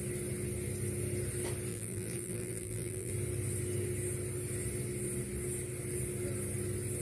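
Steady low hum with a few held tones under a constant high hiss, with a single faint tick about a second in.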